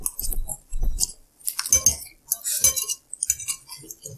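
Metal forks clinking and scraping on ceramic plates during a meal of pad Thai noodles, in a run of short sharp clicks, with a few soft low thumps in the first second or so.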